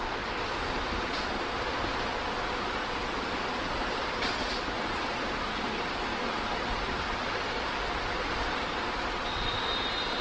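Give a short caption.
Steady background hiss with a faint steady hum: the room noise of an open microphone, unchanged throughout.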